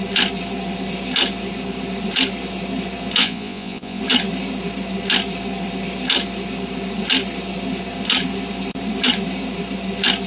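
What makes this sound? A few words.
clock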